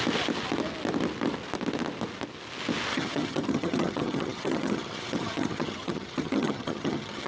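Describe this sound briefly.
Aerial fireworks display: a dense, continuous run of sharp bangs from shells launching and bursting, with swells of hiss from the bursts now and then.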